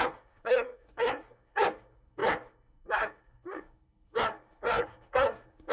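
Saint Bernard puppy barking loudly and repeatedly, a little under two barks a second with a brief break about three and a half seconds in: angry territorial barking at a cat it has spotted.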